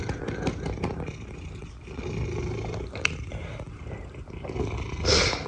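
Domestic cat purring steadily as it is stroked, a faint low rumble with a fast pulse. A short louder swish about five seconds in.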